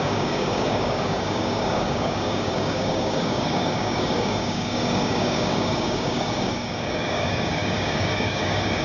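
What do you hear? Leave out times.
A 1957 Hoover Constellation model 822 canister vacuum cleaner running steadily while its floor nozzle is pushed over carpet.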